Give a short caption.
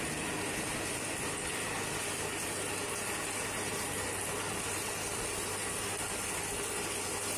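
Commercial dough mixer running steadily, its motor humming as the kneading arm churns wet bread dough in a steel bowl.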